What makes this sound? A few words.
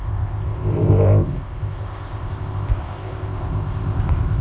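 car exhaust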